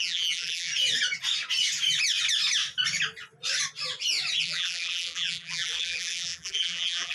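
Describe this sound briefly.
Alexandrine parakeets squawking in long runs of harsh, rapid calls.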